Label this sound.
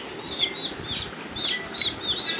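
chick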